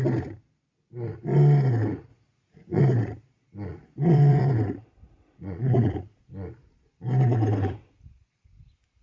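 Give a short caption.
Male lion roaring.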